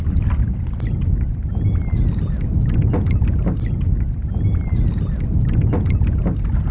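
Gulls giving short, slightly falling cries several times over a steady low rumble of wind and water around a kayak, with a few light knocks.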